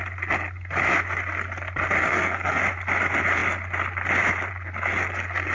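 Thin plastic wrapping of a large multi-roll pack of kitchen paper crinkling and rustling as it is handled, in irregular surges.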